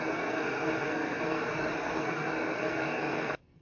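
SuperFlow flow bench motors running steadily, pulling air through a Holley 850 carburetor, 340 intake and cylinder head at a test depression of about 28 inches of water. The run is a flow test reading about 189 CFM, and the motors cut off suddenly near the end.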